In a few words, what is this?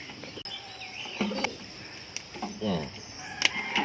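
insects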